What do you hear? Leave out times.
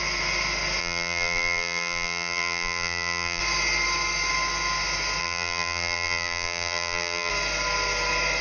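Tubular centrifuge running at speed: a steady high-pitched machine whine over a low hum.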